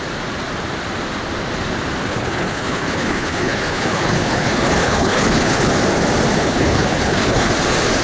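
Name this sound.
rapids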